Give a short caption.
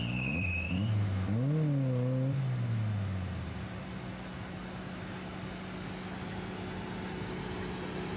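Off-road 4x4 engines revving hard while driving through deep mud, the engine pitch rising and falling with the throttle.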